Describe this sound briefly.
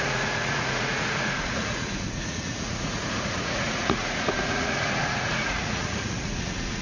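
Steady hiss of an air-powered vacuum coolant flush machine drawing the old coolant out of the cooling system, with a few short clicks.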